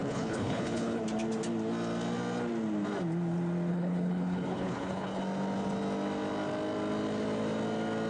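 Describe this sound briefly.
Peugeot 106 rally car engine heard from inside the cabin, pulling hard along a straight.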